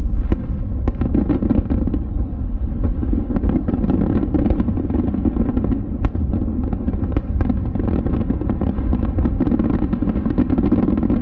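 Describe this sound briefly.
Dense barrage of aerial firework shells bursting, many overlapping bangs and crackles in quick, irregular succession that run together into a continuous rumble.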